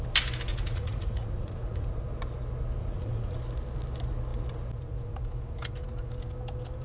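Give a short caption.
Light metallic clicks and taps of a small hand tool and loose parts on a Rochester Quadrajet carburetor being disassembled.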